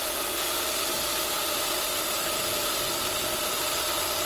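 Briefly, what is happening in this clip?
SIEG X3 CNC mill running an end mill through aluminium plate: a steady machining whine with several held tones over a constant cutting noise.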